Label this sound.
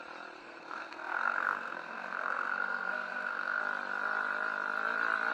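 motorcycle engine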